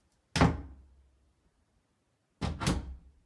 Bathroom Door open close-003
Hotel Room bathroom door open/close
Bathroom, Close, Door, Hotel, Open